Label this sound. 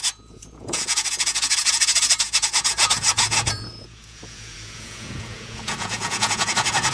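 woodworking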